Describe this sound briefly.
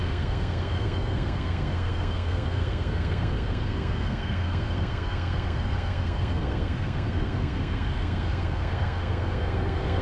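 Highway traffic, with heavy trucks and cars going by in a steady rush of tyre and engine noise over a low rumble.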